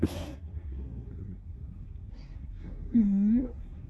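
Domestic cat purring steadily while its head is stroked. Just after the start there is a brief rustle, and near the end a short, low, hum-like sound that dips and then rises in pitch.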